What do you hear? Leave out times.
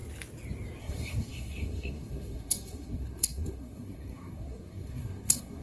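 Scissors snipping through bok choy stems during the harvest.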